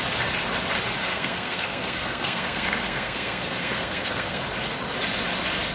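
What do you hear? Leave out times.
Freshly washed gongura (sorrel) leaves sizzling steadily in hot oil in a pan with fried green chillies.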